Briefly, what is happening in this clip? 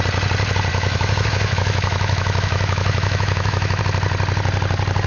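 A Ducati Monster 821's L-twin engine idles steadily through its stock exhaust.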